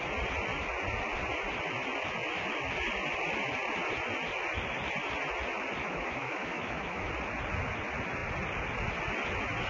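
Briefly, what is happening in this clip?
Steady static-like hiss that swells and eases slowly, with no eagle calls or other distinct sounds.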